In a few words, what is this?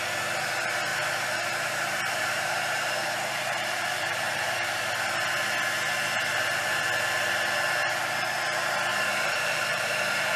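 air blower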